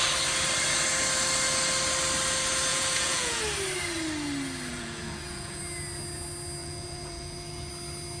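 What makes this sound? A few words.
grinding machine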